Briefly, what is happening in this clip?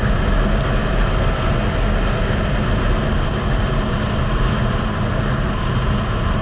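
Loud wind noise on the microphone of a motorcycle riding at track speed, with a Yamaha MT-09's inline-three engine running underneath, its note shifting a little as the bike goes through the bends.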